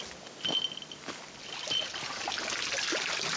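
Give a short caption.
Scattered rustling steps with a few short high chirps.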